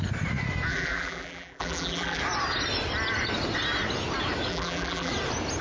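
Birds calling: a series of short, repeated calls roughly every half second to second, with smaller birds chirping in high notes over them. The sound drops out briefly a little under two seconds in.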